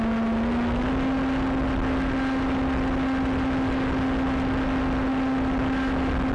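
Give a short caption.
AXN Floater Jet RC plane's electric motor and propeller, heard from the onboard camera in flight.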